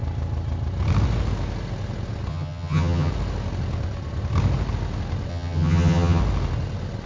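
Fuel-injected air-cooled flat-four engine of a Mexican-built Volkswagen Beetle idling, heard through its open engine lid, and revved briefly four times about a second and a half apart. The exhaust is the stock muffler with only an add-on tailpipe tip.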